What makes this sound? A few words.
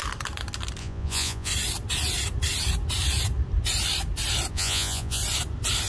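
spray paint can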